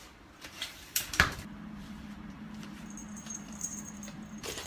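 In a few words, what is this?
cat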